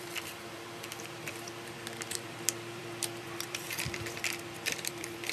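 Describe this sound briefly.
Plastic blister packaging, a cardboard box and a paper manual being handled while unboxing a small GPS tracker.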